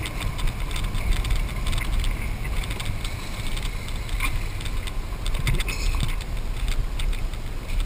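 Riding noise from a Yamaha Vino 125 scooter on a bumpy dirt and gravel track: a steady low rumble of wind and road noise on the mounted camera, with scattered clicks and knocks from the gravel and bumps.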